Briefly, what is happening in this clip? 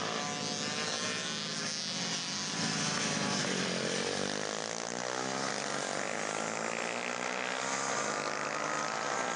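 Several pocket bike engines racing: a high, buzzing engine note from more than one small engine at once, its pitch rising and falling over and over as the bikes lean through the corners and accelerate away.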